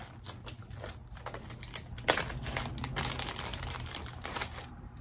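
Crinkling and rustling of a clear plastic bag being handled, with scattered small clicks. It is loudest a little past the middle and dies away near the end.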